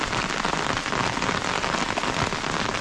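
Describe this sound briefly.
Steady rain falling on a road and wet ground, a dense hiss full of single drop hits.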